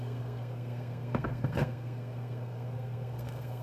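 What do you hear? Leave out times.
A metal utensil clicking and knocking irregularly against a cooking pot as seaweed is stirred, over a steady low hum.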